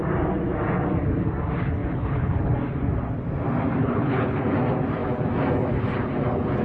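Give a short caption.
Steady engine noise of an aircraft flying low overhead.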